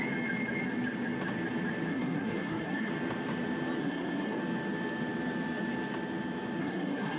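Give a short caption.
Cabin noise of a Dornier 328 taxiing after landing: its engines run steadily with a constant drone and a high, steady whine on top.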